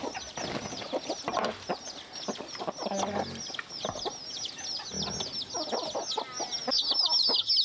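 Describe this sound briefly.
Free-range chickens clucking around a yard. Short knocks and scrapes come from fish being cleaned and cut on a wooden board.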